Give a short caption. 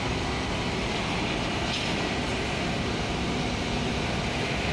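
Street traffic: the steady running of engines and tyres of passing vehicles.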